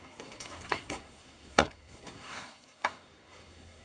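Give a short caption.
Clicks, knocks and rustles of a mains power cord and its plug being handled at the back of a computer power supply.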